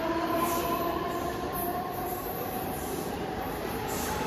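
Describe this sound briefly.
Mumbai suburban electric local train pulling out of the platform and picking up speed. Its electric whine rises steadily in pitch over the rumble of wheels on rail.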